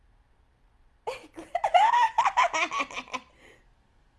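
A woman laughing out loud for about two seconds, starting about a second in.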